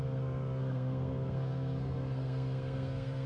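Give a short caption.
Outboard motor of an inflatable raiding boat running steadily at speed, one unchanging hum, over the rush of wind and splashing water.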